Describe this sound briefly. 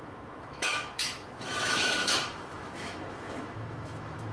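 Metal clanks and scrapes of garage tools and jacking gear.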